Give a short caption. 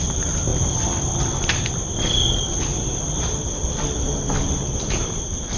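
Chorus of night insects trilling steadily in several high pitches, with scattered soft clicks and knocks.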